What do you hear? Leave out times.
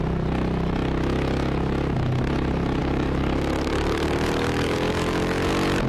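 Motorcycle engine under load with wind noise. It runs at fairly steady revs.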